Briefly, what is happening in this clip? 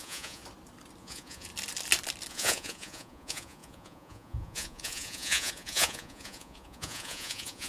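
Foil trading-card pack wrappers being torn open and crinkled by hand, in about five short bursts of crinkling with sharp tearing crackles.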